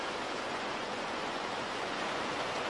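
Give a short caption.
Steady rushing background noise, even in level, with no distinct events.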